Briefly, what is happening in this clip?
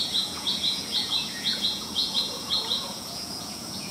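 Insects giving a steady, high-pitched drone, over which a bird calls: two drawn-out even notes.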